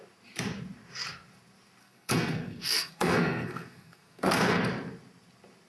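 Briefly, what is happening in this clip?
A run of about six sudden, loud thuds and noisy bursts from a stage fight: performers' bodies and bare feet striking and landing on a wooden stage floor, one falling.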